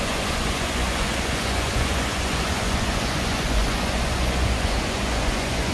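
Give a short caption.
Rushing stream water.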